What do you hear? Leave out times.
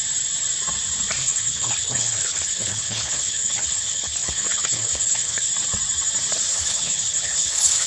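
Outdoor ambience of a steady, high-pitched insect drone, with scattered light rustles and knocks from monkeys moving through tree branches and leaves.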